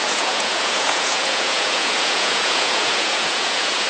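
Steady, even outdoor background hiss with no distinct sounds in it.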